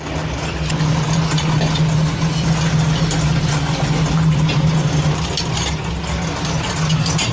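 Steady low hum of running workshop machinery, with scattered light metal clinks and a quick run of taps late on as cast meat-mincer bodies are handled with a tool.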